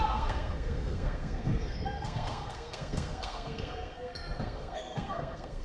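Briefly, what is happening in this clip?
Basketball bouncing and being dribbled on a hardwood gym floor during play, over indistinct voices of players and spectators in the gymnasium.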